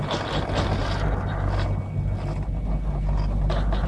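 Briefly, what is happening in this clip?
Doppelmayr three-seat chairlift running past a tower: a steady low rumble from the haul rope rolling over the tower's sheave wheels, with irregular clacking and rattling as chair grips pass over the sheaves.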